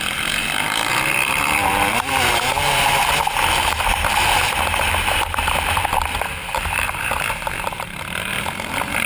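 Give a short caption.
Motocross bike engine revving hard under acceleration, its pitch rising and falling through the gears.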